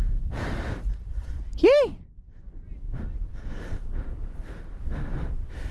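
Wind rushing over the microphone of a flying paraglider pilot, a steady low rumble that swells and fades. About two seconds in, one short vocal exclamation whose pitch rises and then falls.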